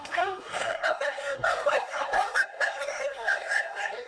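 Several women laughing together, their voices overlapping in bursts of giggles and chuckles.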